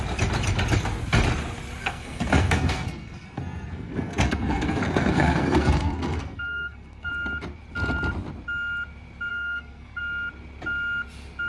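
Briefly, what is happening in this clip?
Mack LR garbage truck with a McNeilus rear-loader body.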